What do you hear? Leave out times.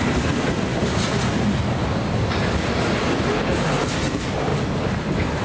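Loaded refrigerated boxcars of a freight train rolling past at close range.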